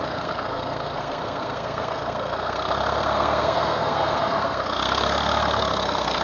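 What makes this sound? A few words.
tractor engine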